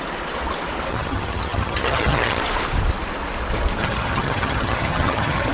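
River water rushing steadily, with wind rumbling on the microphone and a louder swell of the rush about two seconds in.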